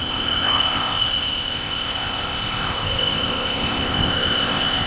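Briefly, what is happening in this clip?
Electric HK600GT RC helicopter in flight, its 1200KV brushless motor and rotor giving a steady high whine.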